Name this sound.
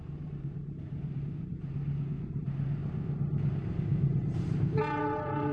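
freight train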